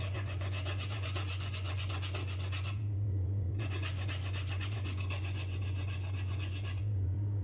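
Whole nutmeg being grated on a handheld stainless-steel rasp grater: quick, even back-and-forth rasping strokes in two runs, broken by a short pause about two and a half seconds in, over a steady low hum.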